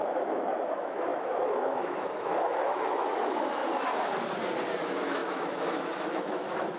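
Jet engine roar of four F-16 fighters flying over in formation, loud and continuous, with a sweeping change in tone through the middle as they pass.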